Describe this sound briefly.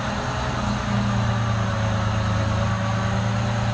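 Heavy diesel engine running steadily, with a higher whine that wavers in pitch over its drone.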